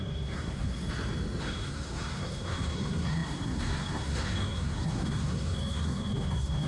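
NSWGR 59 class 2-8-2 steam locomotive 5917 passing at low speed, its exhaust chuffing about twice a second over a low rumble from the running gear. The chuffs are loudest about three and a half seconds in, and a steady high whine runs alongside.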